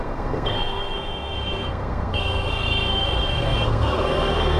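Motorcycle riding sound: the engine running under wind rush on the microphone. About a second in, a steady high-pitched tone starts and sounds three times, each for one to two seconds.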